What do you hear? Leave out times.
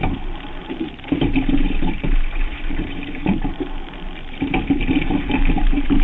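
Rowing strokes in a Hudson Great White single scull.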